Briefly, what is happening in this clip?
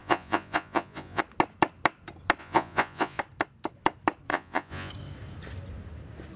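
Cleaver mincing chilies and aromatics on a thick wooden chopping board.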